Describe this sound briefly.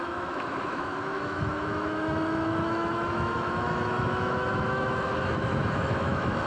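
Sur-Ron electric dirt bike's motor whining, rising in pitch as it accelerates from almost a standstill, with rushing wind and tyre noise building as speed climbs.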